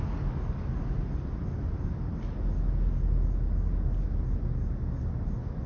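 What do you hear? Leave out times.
Steady low rumble of road traffic noise.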